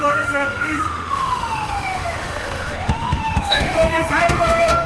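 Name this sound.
siren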